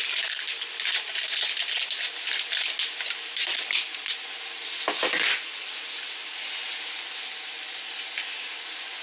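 Plastic makeup-wipe packet crinkling and crackling as a wipe is pulled out, a busy run of sharp crackles that ends about five and a half seconds in with one louder rustle.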